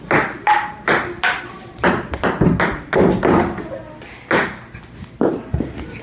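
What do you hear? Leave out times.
Table tennis rally.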